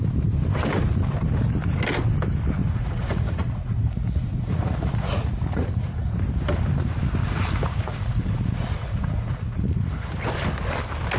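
Steady wind noise on the microphone, with ice-shanty fabric rustling and a few sharp knocks from the shelter's frame as it is pulled up; the loudest knock is about two seconds in.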